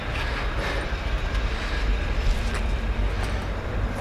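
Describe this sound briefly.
Steady low outdoor rumble, with a few faint scattered taps of a climber's hands and shoes on a concrete column.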